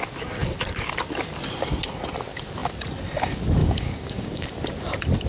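People eating: close-miked chewing and mouth noises, with many short sharp clicks of chopsticks against bowls and the metal pan; a louder burst of low noise comes about three and a half seconds in.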